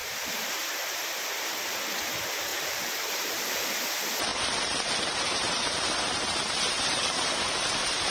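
Heavy rain pouring down in a steady, dense hiss. About halfway through it changes to a fuller, deeper downpour sound.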